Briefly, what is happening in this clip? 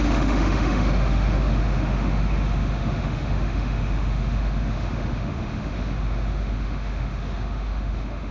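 A departing InterCity 125 train: the coaches run past with a steady rumble.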